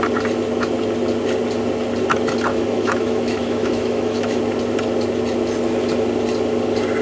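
A handful of faint light clicks and taps as small steel and brass levers are handled and fitted on the front plate of a Hermle 1161-853 clock movement, over a steady hum.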